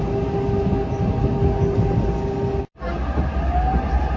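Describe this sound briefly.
Electric commuter train running, heard from inside the passenger car: steady rumble of the wheels on the track with a steady motor whine.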